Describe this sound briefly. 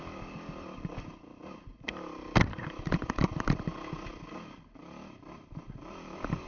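Off-road dirt bike engine running, its pitch rising and falling with the throttle while riding single-track trail.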